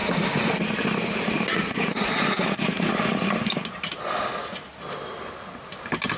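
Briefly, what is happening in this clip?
Camera handling noise: scattered clicks and knocks.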